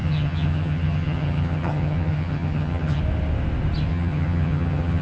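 Steady low background rumble with a few short, high, falling chirps, as from a small bird calling. A single sharp click comes a little over one and a half seconds in.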